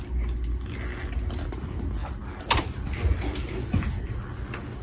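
Typing on a computer keyboard: scattered, irregular key clicks over a steady low room hum.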